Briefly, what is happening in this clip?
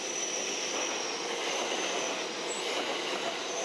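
Eight-car JR West 227 series electric train passing close by, its wheels running on the rails in a steady rumble and rattle that swells as the cars go past.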